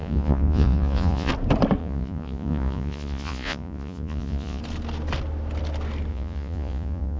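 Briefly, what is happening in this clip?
Wind buffeting the microphone, with scattered knocks and clicks of gear being handled on a plastic fishing kayak.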